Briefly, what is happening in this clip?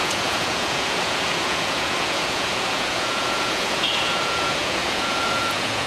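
Steady rush of flowing creek water.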